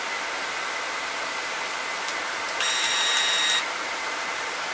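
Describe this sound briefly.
HP LaserJet M234sdw laser printer restarting during a power cycle.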